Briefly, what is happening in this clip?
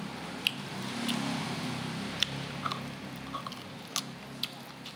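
A person biting and chewing boiled beef close to the microphone: scattered short, wet mouth clicks over a low steady hum.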